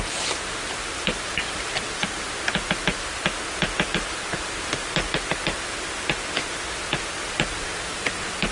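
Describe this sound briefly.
Stylus tip tapping and clicking on a tablet's glass screen during handwriting: a faint, irregular run of small clicks.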